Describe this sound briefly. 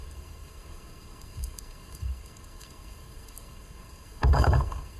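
Scattered small clicks and soft knocks in a fishing kayak.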